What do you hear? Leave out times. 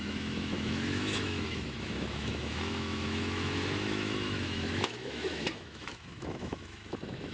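Polaris RZR side-by-side's engine running hard under load while climbing out of a rock crack, its note rising and falling with the throttle.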